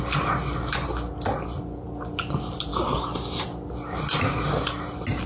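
A person chewing a mouthful of breakfast food close to the microphone, with scattered soft clicks and smacks from the mouth.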